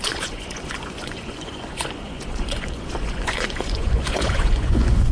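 Small waves lapping and splashing against lakeshore rocks, with a few light splashes. A low rumble builds in the second half.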